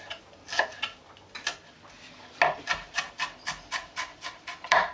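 A chef's knife chops onion into small dice on a plastic cutting board. A few separate knocks come first, then a quick run of about five chops a second from the middle, with a louder knock near the end.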